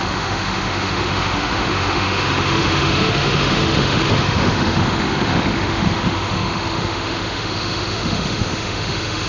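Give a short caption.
Diesel farm tractor engines running steadily while working a field.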